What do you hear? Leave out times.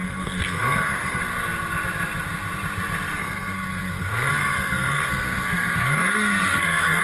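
Snowmobile engine revving in repeated short throttle bursts while pulling through deep snow.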